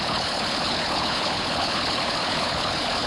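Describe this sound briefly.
Hot Lycoming O-360 four-cylinder aircraft engine with a Rotec throttle-body injector, just fired on a hot restart and now running steadily and loudly with its propeller turning.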